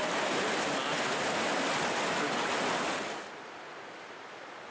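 Whitewater river rapids rushing loudly and steadily, cutting off about three seconds in to a much quieter steady hiss.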